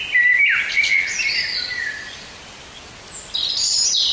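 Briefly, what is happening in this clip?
A bird singing in bouts of quick, varied chirping notes.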